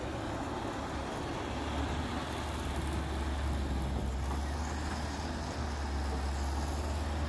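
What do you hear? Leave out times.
Caterpillar crawler excavator's diesel engine running steadily under working load as it digs and swings, a strong low hum that swells and eases a little with the hydraulic work.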